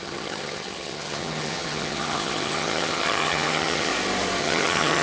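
Nissan Patrol 4x4's engine running steadily as the vehicle drives toward the listener, the engine note coming in about one and a half seconds in and growing louder as it approaches.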